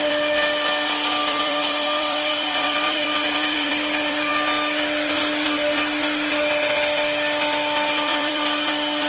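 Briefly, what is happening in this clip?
CNC router spindle carving a wooden door panel: a steady, even motor whine with overtones, over the hiss of the bit cutting the wood.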